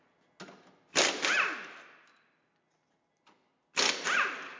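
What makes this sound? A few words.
impact wrench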